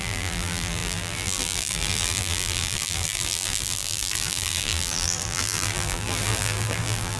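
Outdoor ambience: intermittent rustling and crackling over a low steady rumble, with one short, high, rising chirp a little past four and a half seconds in.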